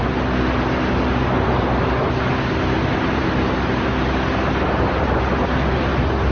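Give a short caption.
Cessna 172 light aircraft in flight: a steady drone from its piston engine and propeller under a broad rush of wind noise.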